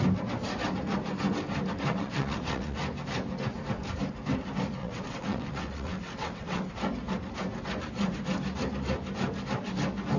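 Hand scraper scraping paint-stripper-softened paint off a 1932 Ford's steel door, in quick, evenly repeated rasping strokes.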